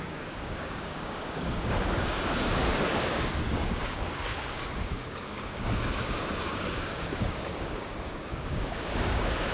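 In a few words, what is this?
ocean waves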